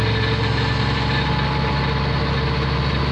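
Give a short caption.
Scania K310 coach's rear-mounted diesel engine pulling hard under load, its revs climbing steadily.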